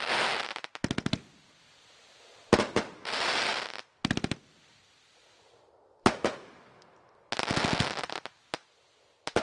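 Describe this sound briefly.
World Class Fireworks 'Fast Food' 500-gram, 25-shot consumer cake firing shot after shot.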